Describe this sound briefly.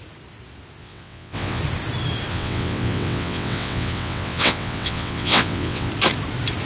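Ferro rod (fire steel) being struck with a metal striker over a tinder bundle.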